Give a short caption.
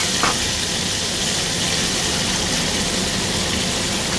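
Wet spice masala with ginger sizzling in hot oil in a cooking pan.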